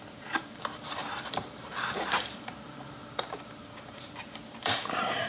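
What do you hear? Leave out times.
Small clicks and light scraping of fingers and tools working cable connectors loose on an iMac's logic board.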